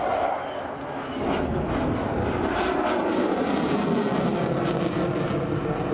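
Jet engine noise from a military fighter jet in a display flypast: a loud, steady roar that dips briefly about a second in, then builds again with a crackling edge.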